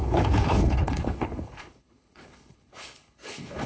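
Handling noise from the camera being tilted down: rubbing and knocks for about the first second and a half, then a near-silent gap, then a few soft clicks near the end.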